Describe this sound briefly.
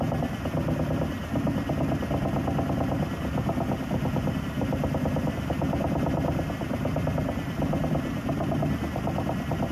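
Ashford e-Spinner electric spinning wheel running steadily, its small motor turning the flyer and bobbin with a faint, even whir.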